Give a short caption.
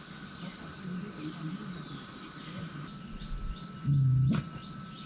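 Insects trilling in a steady high-pitched chorus, with a thinner steady tone joining for a while.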